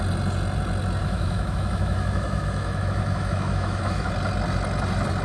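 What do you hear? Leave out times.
Heavy diesel engine of earth-moving equipment running steadily at a low, even pitch.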